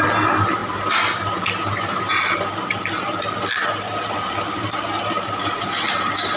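Eating crispy fried banana fritter (pisang goreng kremes): fingers rustling in the crunchy crumbs, then a bite and chewing. There are several short, sharp crackles, the loudest about three and a half seconds in, over a faint steady hum.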